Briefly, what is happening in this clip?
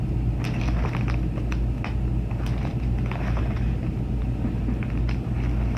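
Plastic card-sleeve pages of a ring binder being turned: faint crinkling and light scattered clicks.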